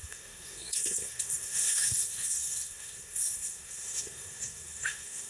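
Lion cubs moving against a lioness in grass: a short falling mew right at the start, a sharp click about half a second in, then faint rustling and soft clicks.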